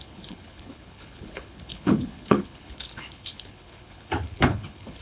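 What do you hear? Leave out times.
Scattered small clicks and faint rustles of hands fiddling with a small wrapped item, over quiet room tone.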